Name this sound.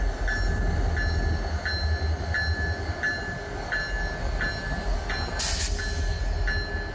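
freight train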